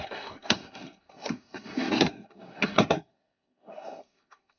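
Packaging scraping and rustling as a toy laptop is slid out of its box and handled, with several sharp clicks and knocks. It stops a little after three seconds in, followed by one fainter brief rustle.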